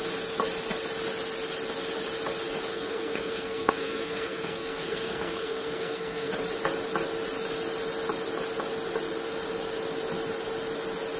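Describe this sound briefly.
Pieces of meat sizzling and frying in a hot wok, stirred and scraped now and then with a spatula, over a steady hum.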